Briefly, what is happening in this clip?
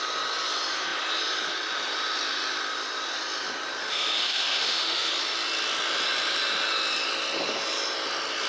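Steady machinery drone with a few held tones, running on without a break, with scattered light knocks through it.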